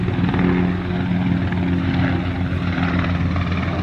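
Naval helicopter flying overhead: a steady, low engine and rotor drone.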